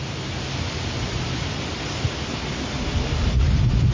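Steady hiss of outdoor background noise with no voices, and a low rumble swelling near the end.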